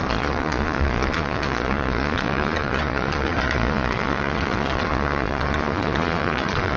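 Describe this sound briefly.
Model train cars rolling steadily along the track: a continuous rumble with many small irregular clicks from the wheels running over the rails.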